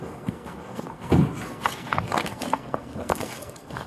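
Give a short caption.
Clothing rustling and scraping against a body-worn camera's microphone during a pat-down search, a dense run of irregular rubs and knocks.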